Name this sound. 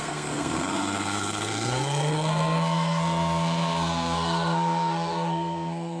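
model airplane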